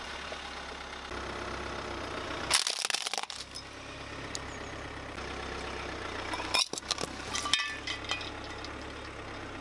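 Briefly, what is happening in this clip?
A car's engine hums at low revs while a tyre rolls over objects on asphalt.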